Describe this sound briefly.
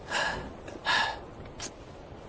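A person's short, breathy gasps, about six of them at uneven intervals.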